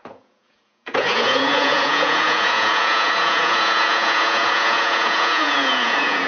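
Countertop blender switched on about a second in, its motor running steadily as it churns a jar of frozen blueberry slush. Near the end the motor's pitch falls and the sound fades as it winds down.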